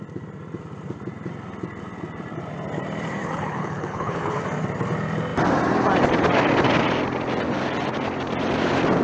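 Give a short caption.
Motorcycle engine running, heard from the bike.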